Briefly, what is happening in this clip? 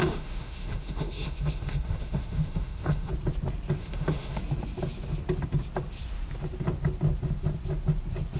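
Small clicks and knocks of a new billet shifter being worked by hand through the gears, the lever clacking in its gates.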